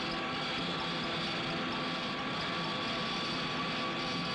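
Milling machine cutting locking lugs into a steel rifle receiver under a flow of cutting oil: a steady high whine over a continuous hiss.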